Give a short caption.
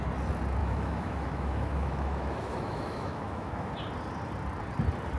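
Residential street traffic heard from a moving bicycle: a steady background of road noise.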